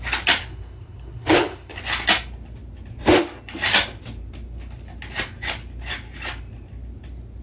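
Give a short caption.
Spring-powered BB pistol firing at a cardboard shoe box.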